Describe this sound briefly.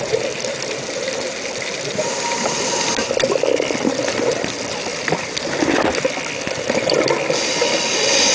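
Scuba diver's regulator breathing underwater, heard through a camera's underwater housing.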